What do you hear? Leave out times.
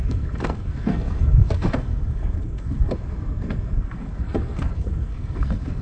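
Wind buffeting the microphone with a steady low rumble, while small waves slap and splash irregularly against a fishing kayak's hull.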